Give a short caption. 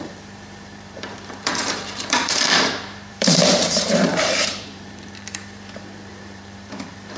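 Hands handling a small model wind turbine, wires and alligator clips on a tabletop: irregular rustling, clicks and knocks.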